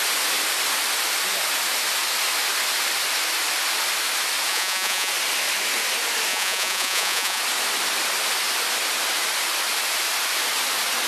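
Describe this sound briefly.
Loud, steady rush of a tall waterfall plunging down a cliff into a pool: an unbroken hiss, with little deep rumble.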